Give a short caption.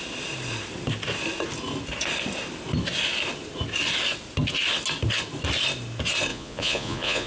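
Granulated cane sugar sliding out of a mixing bowl into a stainless steel pot of vinegar, with a silicone spatula scraping the bowl. The sound is a faint, soft rasping.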